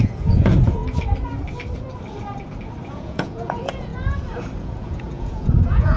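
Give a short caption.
Children at play: excited voices and exclamations come and go, with light clicks and knocks of small objects being handled.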